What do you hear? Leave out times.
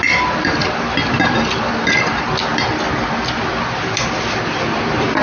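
Metal fork and spoon clinking and scraping on a plate as the last of a meal is scooped up.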